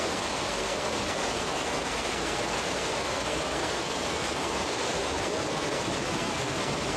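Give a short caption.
Turbulent water rushing and churning, a steady even noise without breaks.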